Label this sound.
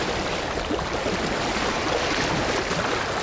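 mud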